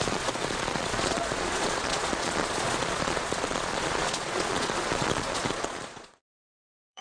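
Heavy rain pouring down and pattering on a paved walkway, a dense steady hiss that cuts off abruptly about six seconds in.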